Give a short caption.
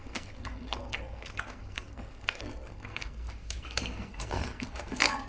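Two people eating pani puri, biting into crisp hollow puri shells filled with green spiced water and chewing them, with many short, irregular crunches.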